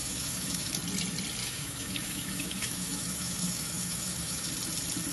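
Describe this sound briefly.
Kitchen faucet running in a steady stream into a stainless steel sink.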